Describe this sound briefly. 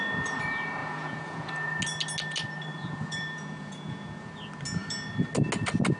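Metal wind chimes ringing gently, several bell-like tones struck at random and ringing on over each other.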